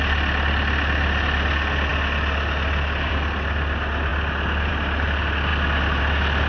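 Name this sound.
skid steer engine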